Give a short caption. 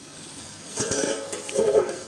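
Diced vegetables and greens sizzling as they fry in an iron kadai, while a metal spatula scrapes and stirs them in repeated strokes.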